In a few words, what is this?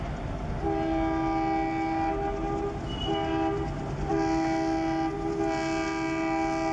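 train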